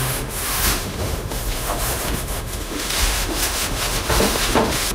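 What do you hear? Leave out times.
A scrub pad is rubbed back and forth over bare wood trim in repeated, irregular strokes, wiping the last paint-stripper residue off with warm water.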